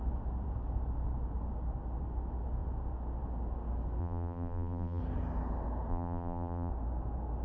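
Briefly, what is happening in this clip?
Steady low rumble of a car driving, with road noise.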